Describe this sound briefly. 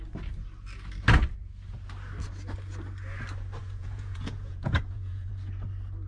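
Wooden cabinet and closet doors in a motorhome being shut and opened.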